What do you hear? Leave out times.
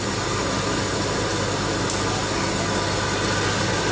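Rice pillau with tomatoes and green peppers sizzling in a steel pot while it is stirred with a wooden spoon.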